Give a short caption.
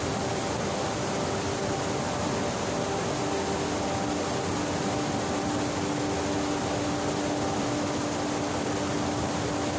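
Small mountain waterfalls pouring over rocks: a steady rush of falling water.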